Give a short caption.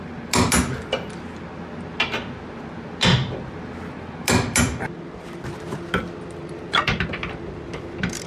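Sharp metallic clicks and clacks from a click-type torque wrench and socket tightening trailer-hitch bolts to torque. About a dozen separate knocks come at irregular intervals, some in quick pairs.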